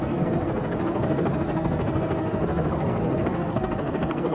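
Helicopter running steadily, its rotor blades beating in a fast, even chop.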